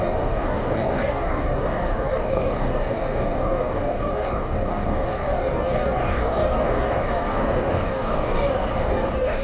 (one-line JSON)
{"title": "Taipei, Taiwan - Take the MRT", "date": "2012-12-07 17:00:00", "latitude": "25.02", "longitude": "121.52", "altitude": "14", "timezone": "Asia/Taipei"}